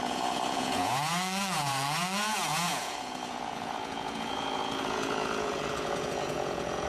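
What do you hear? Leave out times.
Chainsaw cutting into a palm tree trunk, its engine pitch swinging up and down as the chain bites, easing back to a lower idle several times.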